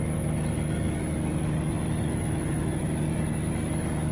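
Steel cargo barge's diesel engine running steadily under power as it backs off the landing, a constant low hum that neither rises nor falls.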